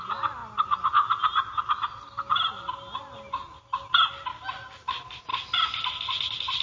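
Chickens clucking in quick runs of short calls.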